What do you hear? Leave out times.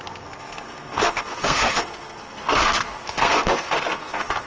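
A Subaru Legacy rally car crashing, heard from inside the cabin.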